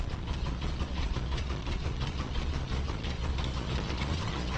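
Electrolux inverter washing machine running hard on spin, a loud steady mechanical din with rapid knocking and rattling from the drum and cabinet.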